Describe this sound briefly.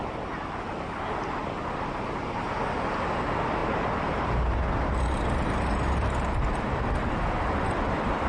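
Steady city traffic noise heard from a moving bicycle, growing a little louder.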